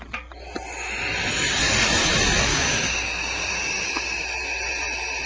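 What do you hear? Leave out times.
Barn owl nestlings hissing.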